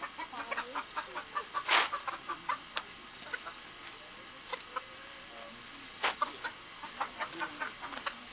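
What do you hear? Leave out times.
Chickens clucking in the background over a steady, high insect drone.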